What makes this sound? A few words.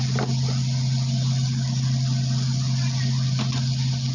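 stir-frying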